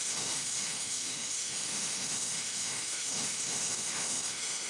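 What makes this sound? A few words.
gas torch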